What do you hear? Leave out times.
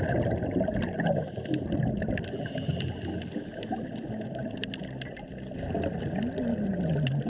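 Underwater sound during a scuba dive: divers' exhaled breath bubbling and gurgling out of their regulators in an uneven rumble, with many scattered sharp clicks.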